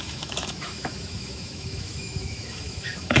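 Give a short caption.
Paper towel rustling as hands wrap and smooth it around laminator rollers, with a few sharp knocks of a roller being handled in a plastic tub.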